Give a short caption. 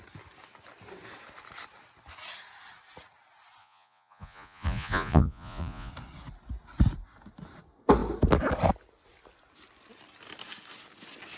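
Unpacking an electric meat grinder from its box: plastic wrap and foam packing rustling and crinkling, with parts knocking against each other in short bursts and quieter stretches between.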